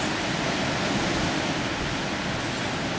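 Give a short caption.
Steady wind, an even rushing hiss, with uneven low buffeting of the wind on the microphone.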